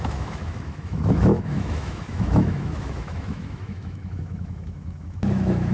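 Can-Am Outlander XMR ATV engine revving in repeated surges as it pushes through deep muddy water, with water churning and splashing around it. About five seconds in, the sound jumps abruptly to a steadier, louder engine run.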